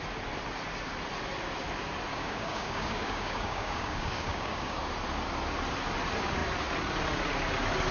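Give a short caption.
Street traffic noise: a motor vehicle approaching.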